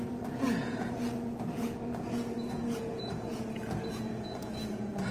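TRUE treadmill's motor and belt running with a steady hum that shifts lower as the belt is slowed from 3.0 to 2.5 mph, with footfalls on the moving belt.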